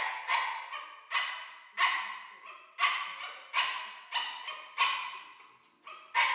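A dog barking over and over: about ten sharp barks at a steady pace of one or two a second, each with a short echo.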